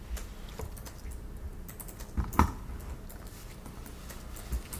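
Light, irregular clicking and tapping, with one louder click about two and a half seconds in.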